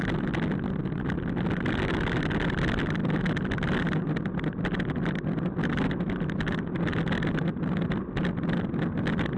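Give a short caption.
Wind rushing over a bike-mounted camera's microphone while riding at speed, mixed with road and tyre rumble and frame vibration, a loud steady noise.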